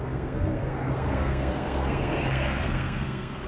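Road traffic going by close at hand: a steady low rumble of vehicles on the road, with one vehicle swelling louder as it passes between about one and a half and three seconds in.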